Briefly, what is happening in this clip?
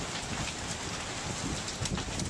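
Heavy rain pouring down in a downpour, a dense, steady hiss of water on surfaces.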